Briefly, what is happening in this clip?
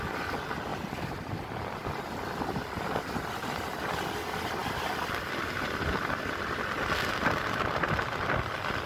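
Steady road noise from riding in a moving vehicle through city traffic: an even rush of engine, tyres and air that holds level throughout.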